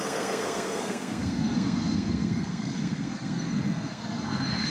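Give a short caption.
Bombardier CRJ-200's rear-mounted GE CF34 turbofan engines running, a steady jet noise with a high whine.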